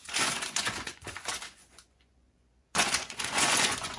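Clear plastic packaging bags crinkling and rustling as parts are handled and unwrapped, in two spells: one for about the first two seconds, then a second that starts abruptly about three seconds in.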